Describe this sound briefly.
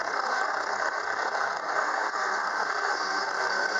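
Steady engine drone with a constant high whine and a soft regular pulse underneath, from the aircraft filming from the air.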